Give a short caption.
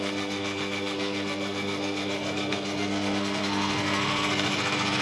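Sherline benchtop lathe's motor running with a steady hum of several tones.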